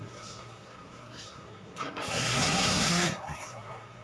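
Industrial single-needle sewing machine stitching a seam in one short run of about a second, starting about two seconds in and getting louder before stopping abruptly, over a steady low hum.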